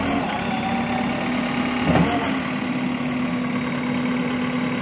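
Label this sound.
backhoe engine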